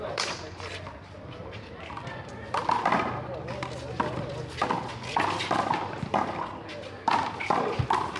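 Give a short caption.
A small rubber ball in a doubles rally, slapped by gloved hands and smacking off the concrete wall and ground in sharp slaps at irregular intervals. Players' voices and calls run in between.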